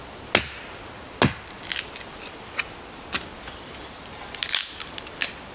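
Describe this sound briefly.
Hatchet splitting small logs into quarters on a wooden chopping block for firewood: a series of sharp chops at irregular spacing, some in quick runs of two or three, with pauses between.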